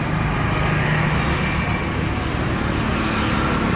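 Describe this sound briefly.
Steady background noise: a low rumble with a faint hum, with no knocks, grinding or other distinct events.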